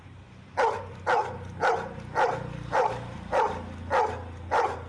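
Golden retriever barking a steady, evenly spaced series of eight barks at about two a second, starting about a second in. It is counting out the number ten on command, a trained trick.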